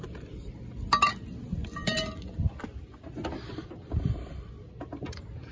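Two sharp metallic clinks with a brief ring, about a half and one and a half seconds in, from a wrench and steel pipe extension knocking against metal in the engine bay. A few soft low thuds follow.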